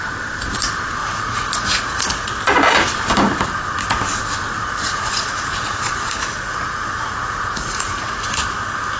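A sheet of origami paper being handled and creased by fingers: soft rustles and light taps, with a louder crinkle about two and a half seconds in and a smaller one just after, over a steady faint hum.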